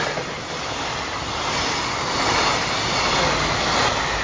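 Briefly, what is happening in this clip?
JR Freight EF210 electric locomotive and its long train of container wagons running through the station.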